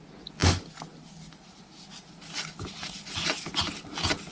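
One sharp metal knock about half a second in, then a run of soft, irregular clicks and ticks from a two-prong gear puller as its threaded rod is turned, forcing a press-fit distributor gear along the shaft.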